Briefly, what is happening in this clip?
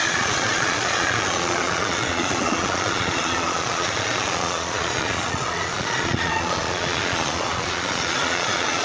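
Container freight train hauled by an electric locomotive rolling past: a steady, loud rumble of steel wheels on the rails, with a few faint knocks as the wheel sets go by.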